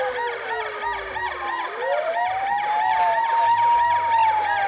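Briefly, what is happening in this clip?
Ambulance siren wailing loudly.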